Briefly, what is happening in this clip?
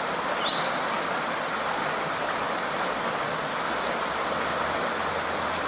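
Steady rush of flowing river water, with faint high-pitched chirps a few times.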